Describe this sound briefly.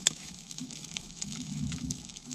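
Newly lit wood campfire catching and crackling, with sharp pops scattered through a steady hiss. Low rumbling swells come and go underneath.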